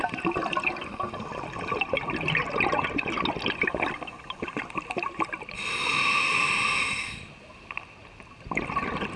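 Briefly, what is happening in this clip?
Scuba diver breathing through a regulator underwater.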